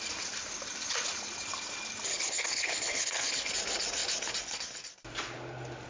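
Hand-sanding the ash-wood cleaver handle with sandpaper: rapid back-and-forth rasping strokes that stop abruptly about four and a half seconds in.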